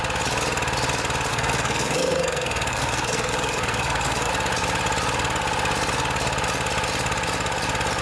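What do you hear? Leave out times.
Predator 4000 generator's single-cylinder engine running steadily on propane drawn from grill gas valves through hoses into the carburetor intake.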